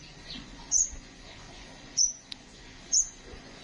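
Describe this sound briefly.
Male crimson sunbird calling and singing.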